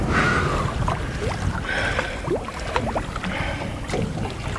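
Water sloshing and splashing against the side of a small boat, with wind rumbling on the microphone and a few small splashes and drips throughout.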